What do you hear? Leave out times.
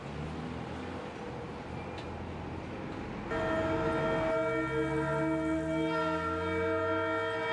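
EMD GA-8 diesel locomotive sounding its air horn.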